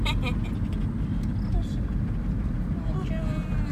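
Steady low rumble of road and engine noise inside a moving car's cabin, with a few short bits of voice over it, near the start and again about three seconds in.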